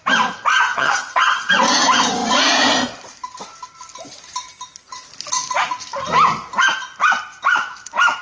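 German hunting terrier (Jagdterrier) barking at a wild boar, holding it at bay: quick, sharp barks two to three a second, broken about one and a half seconds in by a longer, harsher outburst, then a short lull before the barking picks up again.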